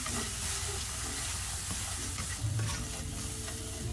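Wooden spatula stirring small dried fish around a hot nonstick frying pan: a steady dry hiss and rustle with a few light clicks as the fish are pushed and turned.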